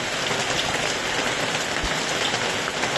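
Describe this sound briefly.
Heavy rain pouring down steadily, an even hiss of falling drops that does not let up.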